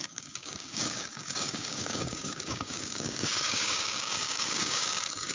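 Plastic seed sack crinkling and rustling as a hand handles it and reaches inside. It is an irregular crackle of many small clicks, loudest a little past the middle.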